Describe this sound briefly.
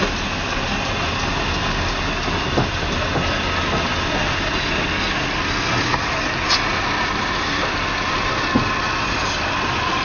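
Belt-driven electric wood lathe running steadily while a hand-held turning chisel cuts a spinning wooden charpai leg, with scattered sharp clicks.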